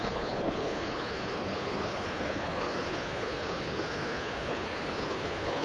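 Several electric radio-controlled touring cars racing on an indoor carpet track, their motors giving high whines that rise in pitch again and again as the cars accelerate, over a steady hiss of tyres and running gear.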